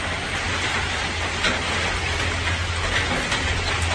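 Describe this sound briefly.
Steady rain falling.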